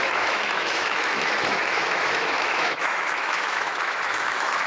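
Many people in a legislative chamber applauding: a steady clapping of many hands.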